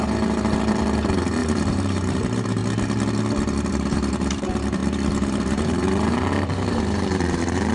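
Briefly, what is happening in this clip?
1983 Mercury Classic 50 two-stroke outboard running on the trailer, its speed dropping and picking back up several times between spells of steady running.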